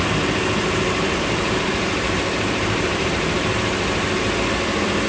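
Motorboat engine running steadily underway, with the rush of wind and water over the hull.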